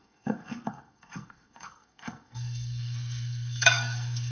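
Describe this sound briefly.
A chicken leg sizzling as it browns in a frying pan.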